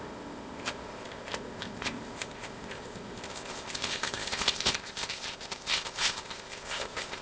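Trading-card pack wrapper crinkling and tearing as it is opened by hand, after a few faint clicks; the crackling sets in about halfway through and keeps up densely.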